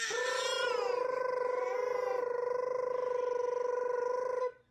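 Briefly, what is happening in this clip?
Brief outdoor chatter that cuts off.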